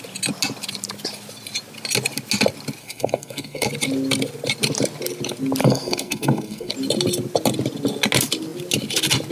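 Irregular clicks, taps and light scrapes of a Morley VAI-1 wah pedal's circuit board being pried up through its foam and worked out of the metal housing by hand, with sharper clicks about two and a half seconds in and again near the end.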